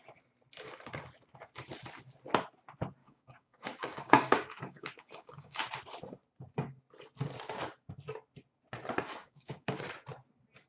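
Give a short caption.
A cardboard hockey-card hobby box being torn open and its wrapped packs of cards pulled out and handled.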